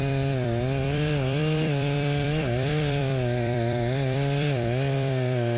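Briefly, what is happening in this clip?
Two-stroke gas chainsaw running at high revs while cutting into a palm trunk, its engine pitch wavering as the chain bites.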